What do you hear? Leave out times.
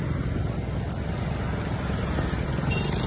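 Steady wind and road noise from riding a motorbike through street traffic, with the wind rushing over the phone's microphone.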